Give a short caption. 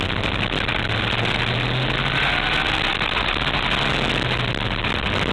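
Go-kart engine at full throttle as the kart accelerates out of a corner and down a straight.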